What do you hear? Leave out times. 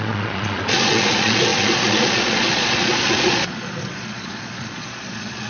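Liquid heating and bubbling in a stainless steel saucepan on a gas burner.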